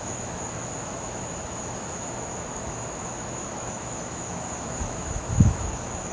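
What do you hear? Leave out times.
Crickets trilling steadily, one continuous high-pitched trill.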